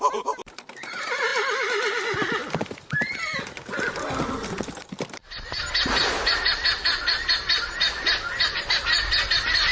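A monkey calling with wavering, whinny-like cries that bend up and down in pitch. Then, from about five and a half seconds in, a hippopotamus cropping grass: a rapid, even tearing over a low rumble.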